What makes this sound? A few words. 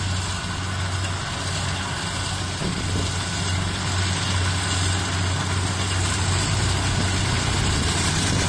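combine harvester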